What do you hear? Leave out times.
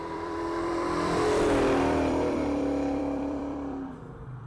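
A car engine approaching and driving past, swelling to a loud peak and dropping in pitch as it goes by.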